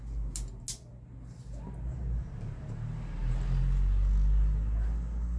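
A low rumble that swells to its loudest about three and a half to four and a half seconds in, over a steady low hum, with two sharp clicks a little under half a second in.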